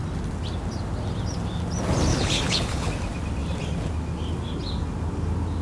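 A flock of small backyard birds chirping, with a burst of wing flutter about two seconds in as the flock flies up from the ground, over a steady low hum.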